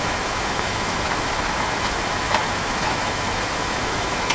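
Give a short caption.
Light metallic clicks and clinks of hand tools and small metal parts being handled on a small engine.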